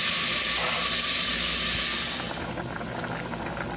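Bacon frying in a stainless steel saucepan: a steady sizzling hiss that thins out about two and a half seconds in to quieter crackling and popping of the rendered fat.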